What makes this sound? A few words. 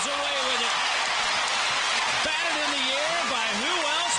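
crowd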